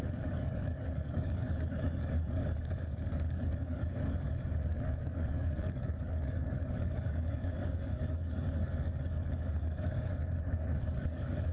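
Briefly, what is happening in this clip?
Steady engine drone and wind rush from a vehicle cruising at constant speed, heard from a camera mounted on it. The pitch and loudness hold even throughout.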